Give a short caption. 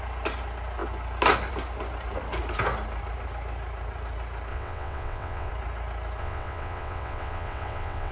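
Tractor engine running steadily, powering the hydraulic log-loader crane of a Metavic forestry trailer.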